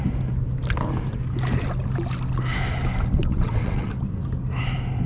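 Water splashing and sloshing against a kayak hull as a hooked fish thrashes at the surface alongside, in several short bursts, with a steady low hum underneath.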